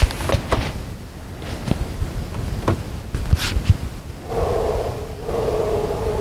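A few faint clicks and knocks, then a coonhound baying in the distance: two long drawn-out bawls, one right after the other, about two thirds of the way in.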